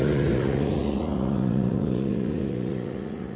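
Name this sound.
airboat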